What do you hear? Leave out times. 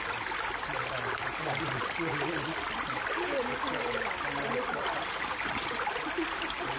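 Shallow stream water running and trickling over rocks, steady throughout.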